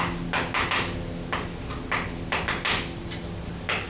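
Chalk writing on a chalkboard: a string of short, irregular taps and scratches as letters are formed, over a faint low steady hum.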